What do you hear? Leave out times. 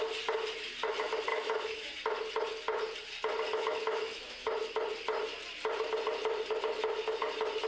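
Hand rattles shaken steadily by Aztec dancers, a dense, continuous rasping shake. A steady mid-pitched tone runs underneath it and drops out briefly many times.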